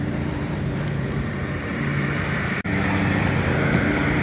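Steady low mechanical hum with a faint hiss. It drops out briefly about two and a half seconds in and comes back a little louder.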